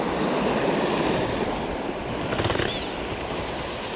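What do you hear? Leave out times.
Small surf breaking and washing up a sandy beach, with wind on the microphone.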